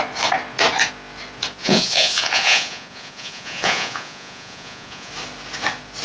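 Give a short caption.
Small paperboard box being handled and its tuck flap pulled open.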